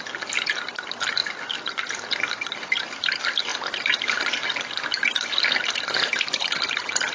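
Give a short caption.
Green antifreeze-and-distilled-water premix pouring slowly from a plastic jug into a plastic funnel on the radiator filler neck, a thin stream splashing into the coolant pooled in the funnel, while the cooling system is refilled after a radiator replacement.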